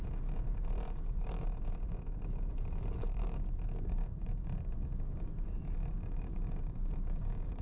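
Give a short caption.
A car or truck driving: a steady, loud low rumble of engine and road noise, with scattered knocks and rattles.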